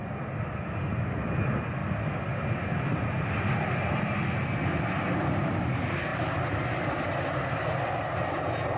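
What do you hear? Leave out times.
Airbus A330's twin jet engines running at high power on the runway.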